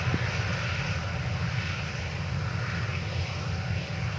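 Yanmar combine harvester running steadily while cutting rice, heard from a distance as an even engine drone.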